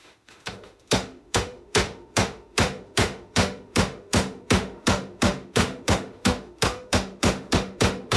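Wooden rolling pin pounding a bagged chicken breast on a cutting board, flattening the thick meat to tenderize it. The even strikes start about half a second in and come about two and a half times a second, each with a short ringing note.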